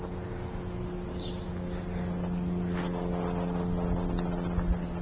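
Chevrolet van's engine idling steadily at the curb: a low, even hum.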